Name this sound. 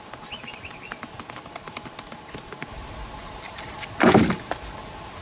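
trap door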